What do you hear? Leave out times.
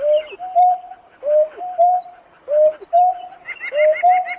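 Greater painted-snipe, a female, giving its low hooting call to others.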